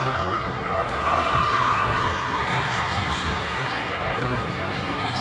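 Basketball bouncing on a gym floor during play, with indistinct voices echoing in the hall.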